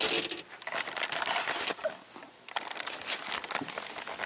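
Handling noise from plastic fan parts being worked by hand: a dense rustling with many clicks for about two seconds, a short lull, then scattered clicks.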